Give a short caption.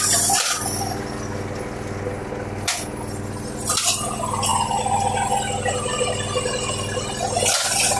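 JF 50 Maxxium forage chopper running steadily while chopping green corn plants for silage.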